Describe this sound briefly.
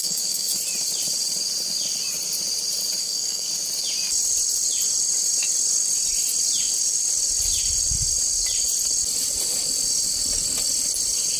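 Steady high-pitched chorus of forest insects, its layers shifting in level now and then, with a few light knocks and clicks over it.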